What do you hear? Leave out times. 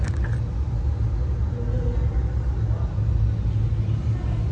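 A low, steady background rumble.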